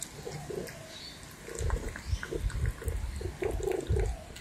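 Russian Blue cat eating wet cat food from a metal bowl: faint at first, then a run of wet chewing and biting sounds from about two seconds in.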